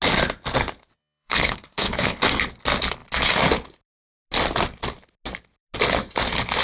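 Foil wrapper of a 2019-20 Upper Deck SP Game Used hockey card pack crinkling and crackling as hands work it open from the back seam, in a series of short bursts with silent gaps between them.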